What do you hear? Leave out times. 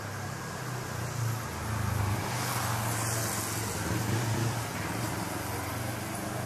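A car driving past on a city street.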